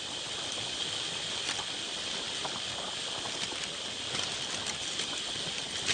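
Bicycle rolling along a paved road: steady tyre and wind noise with small scattered rattles from the bike, over a constant high-pitched buzz.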